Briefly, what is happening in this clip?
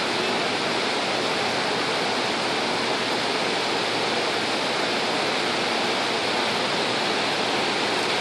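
Steady, even hiss of background noise with no distinct events; no hoofbeats or voices stand out.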